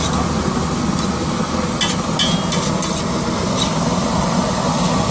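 Steady rumble of street traffic, with a short cluster of sharp clicks and taps about two seconds in, one with a brief metallic ring, and one more tap a little later.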